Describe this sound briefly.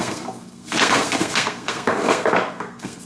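Paper grocery bag rustling and crinkling in irregular bursts as groceries are pulled out, with boxes and bottles knocked and set down. A steady low hum runs underneath.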